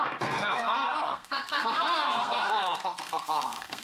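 Several voices talking over one another, filling the whole stretch without a pause.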